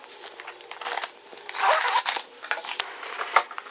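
A cardboard shipping box being opened by hand: scattered taps, scrapes and rustles of cardboard and packing tape, with one longer tearing rasp about two seconds in.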